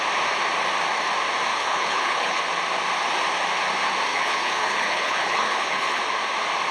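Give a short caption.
Steady, loud din of many 6.5 hp kart engines running at race speed around an indoor kart track, with faint wavering engine tones in it and no single pass-by standing out.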